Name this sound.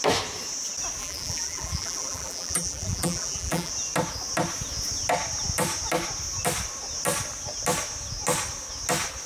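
hoe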